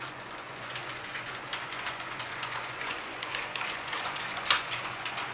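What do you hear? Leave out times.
Model train, a Class 50 diesel locomotive model hauling coaches, running along the layout's track.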